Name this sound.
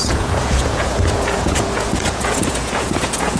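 footsteps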